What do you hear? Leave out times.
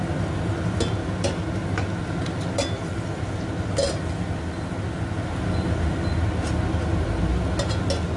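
Kerupuk (Indonesian crackers) deep-frying in hot oil in a stainless steel pot, the oil sizzling steadily. A metal fork and a slotted spatula stir the crackers, clinking sharply against the pot now and then.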